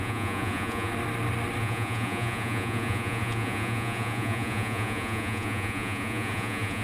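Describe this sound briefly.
Zenair CH 701 light aircraft's piston engine and propeller running steadily in flight: a constant drone with an even hiss over it.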